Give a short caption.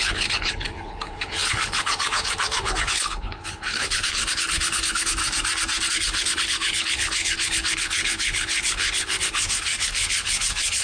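Abrasive pad sanding by hand over the aluminium leg of a Yanmar SD20 saildrive in rapid back-and-forth strokes, with a few short breaks. It is scraping off the old copper antifouling paint down to the primer and bare metal.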